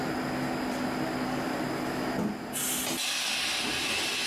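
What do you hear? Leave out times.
Inside a standing Saltsjöbanan Class C10 electric train: its equipment hums steadily.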